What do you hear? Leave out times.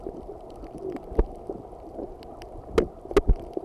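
Underwater sound picked up by a camera submerged over a coral reef: a steady, muffled gurgling wash with many scattered sharp clicks.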